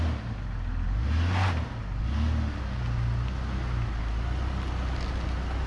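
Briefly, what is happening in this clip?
Jeep Cherokee XJ engine running while the Jeep is moved at low speed, its note rising and falling a few times, with a few sharp knocks.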